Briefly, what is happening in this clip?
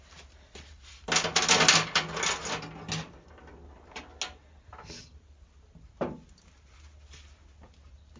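Small metal parts from a 2CV cylinder head, valve springs and washers, clicking and clinking as they are handled and set down on a workbench, a few with a short metallic ring.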